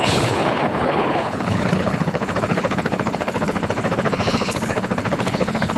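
Helicopter rotor beating in a fast, even rhythm over a steady low engine hum.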